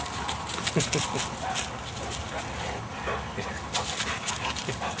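Dogs moving about on grass and being handled close by: scattered rustles and clicks, with a few faint short whines.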